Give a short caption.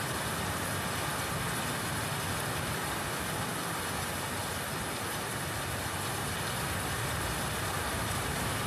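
Steady static-like hiss across the whole range.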